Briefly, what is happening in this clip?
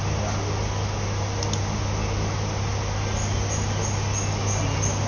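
Room tone: a steady low hum with a few faint clicks.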